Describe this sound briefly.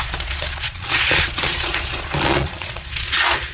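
Hands squeezing and crushing lumps of a baking soda and gym chalk mix, a soft powdery crunch that crackles on and off irregularly.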